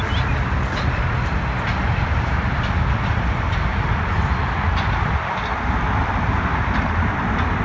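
Steady outdoor background noise, mostly a low rumble, with a few faint ticks.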